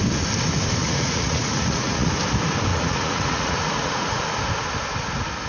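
Surf washing over a pebble beach: a steady rushing hiss of water over the stones that eases off near the end, with low wind rumble on the microphone.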